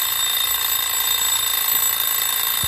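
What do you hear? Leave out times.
A clock's alarm going off.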